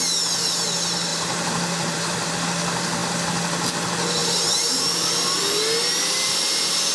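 KitchenAid Pro 600 stand mixer motor running steadily at speed during a loudness test, a loud whine over a constant low hum, with a faint sweeping shimmer in the high tones that comes and goes.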